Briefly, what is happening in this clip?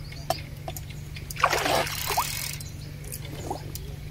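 A hooked mirror carp splashing at the surface as it is played in and netted: a handful of short, quiet splashes, with water running off the landing net as it comes out.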